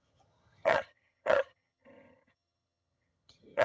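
Dog barking three times in short, sharp barks. Between the second and third comes a softer, drawn-out whine, and a rising whine leads straight into the last bark.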